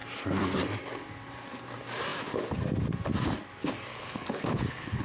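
A cardboard box and its plastic wrapping being handled and rummaged through: rustling and crinkling, busiest in the middle, with a few sharp taps.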